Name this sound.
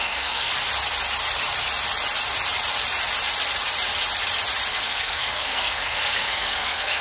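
frying fish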